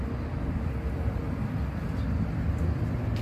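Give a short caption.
Steady low outdoor rumble with a faint hum.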